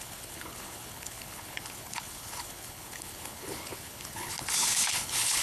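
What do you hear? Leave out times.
A low, even background with scattered faint clicks.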